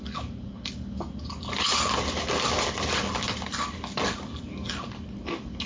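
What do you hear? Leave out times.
Close-up crunching and chewing of tzatziki-flavoured potato chips, with many short crisp crunches.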